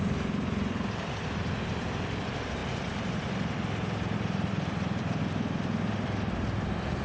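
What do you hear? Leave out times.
Rotexmaster YGX2113 industrial drum wood chipper running steadily, its electric-motor-driven drum giving a constant loud mechanical hum, mixed with the engine of an excavator working alongside.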